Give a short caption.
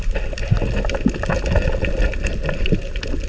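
Water gurgling and sloshing, with a few sharp knocks.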